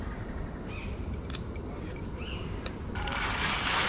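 Two faint clicks, then, about three seconds in, a sudden hissing sizzle as Thai-style curry paste is pushed around hot oil in a frying pan with a spatula.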